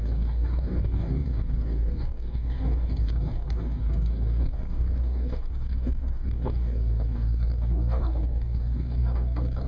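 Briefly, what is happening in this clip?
Jeep Cherokee XJ's engine pulling at low revs while rock crawling.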